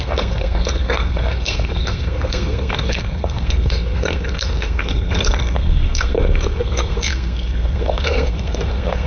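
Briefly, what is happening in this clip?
Close-miked mouth sounds of someone eating hard-boiled eggs dipped in red chili sauce: chewing and biting with frequent sharp clicks, over a steady low hum.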